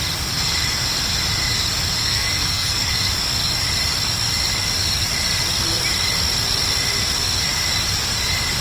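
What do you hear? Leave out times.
Crickets chirping in a steady night chorus: a continuous high trill with a slower, evenly repeating lower chirp beneath it.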